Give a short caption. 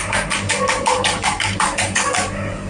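A fork beating thin egg-and-milk batter in a plastic bowl.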